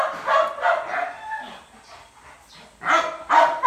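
A dog giving quick, high-pitched yelps and whines, about three a second. They stop about one and a half seconds in and start again near the end.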